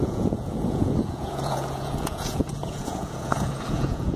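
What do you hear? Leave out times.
Skateboard wheels rolling on concrete, a continuous gritty rumble.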